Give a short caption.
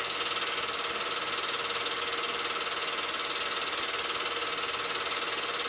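8mm film projector running: a steady, rapid mechanical clatter over a steady whine, unchanging throughout.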